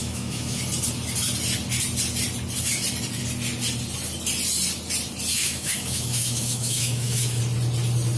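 Dishes and utensils clinking and clattering irregularly in a kitchen sink as they are hand-washed, over a steady low hum.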